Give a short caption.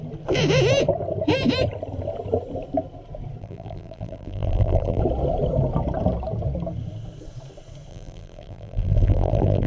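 Scuba breathing through a regulator, heard underwater.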